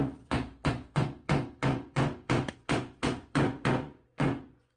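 Claw hammer driving a nail into a plastic wire-shelf wall clip on drywall: more than a dozen sharp blows in quick succession, about three a second, the last one slightly apart near the end.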